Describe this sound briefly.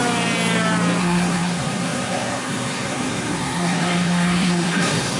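The NV .074 glow engine of a Hacker Funny model plane flying overhead.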